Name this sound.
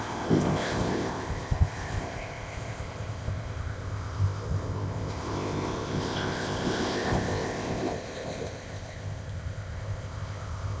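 ocean waves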